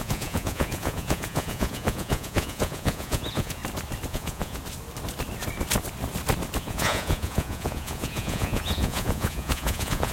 Friend fanning himself with his shirt: Flapping, fanning, wind, clothes flapping and male sigh. Recorded with a zoom H6 recorder/ microphone on stereo. Recorded in South Africa Centurion Southdowns estate. This was recorded for my college sound assignment. Many of my sounds involve nature.